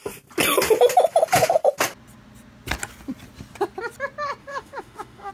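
A person laughing hard, a quick run of pulsing laughs lasting about a second and a half. After a click comes a low steady hum with a series of short, soft pitched sounds.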